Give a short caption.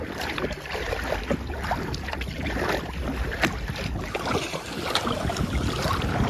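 Water sounds from a kayak being paddled on calm water: small splashes and drips scattered throughout, over a low wind rumble on the microphone.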